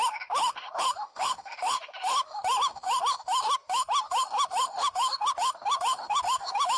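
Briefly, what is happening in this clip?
White-breasted waterhen (ruak-ruak) calling.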